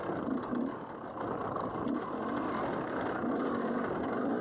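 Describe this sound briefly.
Enduro dirt bike engine running under changing throttle, its pitch rising and falling as the throttle opens and closes.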